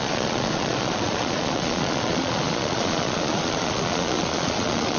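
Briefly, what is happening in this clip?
Rocky mountain stream rushing steadily over boulders and small cascades.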